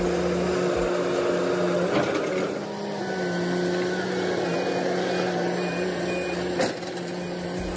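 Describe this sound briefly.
Heavy diesel machinery running at high, steady revs, with the pitch dipping briefly a few times and a few knocks: a tracked excavator working to pull a John Deere skidder out of deep mud.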